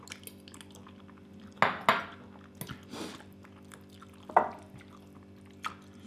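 Metal forks clinking and scraping against a glass bowl and a ceramic bowl as instant noodles are twirled up and slurped, a handful of short sharp sounds over a faint steady hum.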